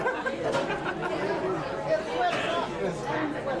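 Group chatter: several voices talking over one another, with laughter.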